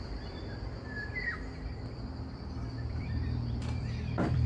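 Outdoor background: a steady high insect drone, a couple of short bird chirps and a low hum. One sharp knock about four and a half seconds in is the loudest sound.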